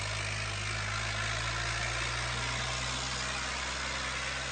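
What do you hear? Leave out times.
Tractor's diesel engine running steadily at a constant speed.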